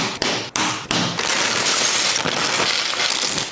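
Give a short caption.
Plastic building bricks being handled and snapped onto a baseplate: many sharp clicks and taps in quick, uneven succession as plates are pressed down.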